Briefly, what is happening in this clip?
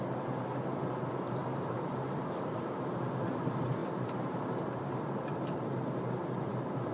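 Car cruising at motorway speed: steady tyre and road noise with a low engine hum.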